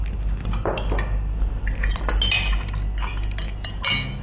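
Stainless steel measuring cups clinking against each other and kitchenware knocking lightly on a counter: a handful of separate metallic clinks with brief ringing, the loudest around the middle and near the end.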